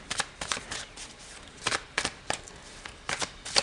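A deck of tarot cards being shuffled by hand: a run of soft, irregular clicks and flicks.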